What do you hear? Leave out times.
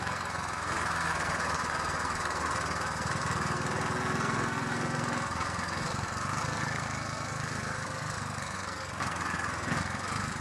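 Royal Enfield 500 Electra X's single-cylinder four-stroke engine running on the move during a warm-up ride, under steady wind and road noise.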